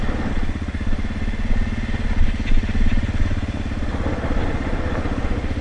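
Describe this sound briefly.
Dirt bike engine running steadily while riding a rutted dirt trail, with a few sharp knocks from bumps.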